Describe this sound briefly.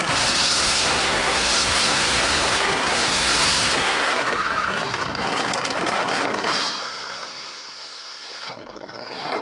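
Loud rush of freefall wind buffeting the camera microphone during a skydive.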